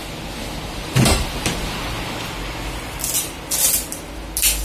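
A single thump, as of a person sitting down heavily on a chair, followed by a small click, then several short scraping and rustling noises of hands handling a repair over a low hum.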